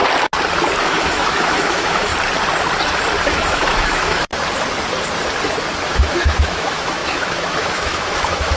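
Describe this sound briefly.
Shallow rocky stream running: a steady rush of water that jumps in level at several cuts between clips.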